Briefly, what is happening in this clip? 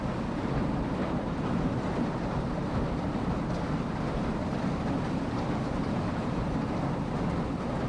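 Farm machinery running with a steady, continuous mechanical rattle.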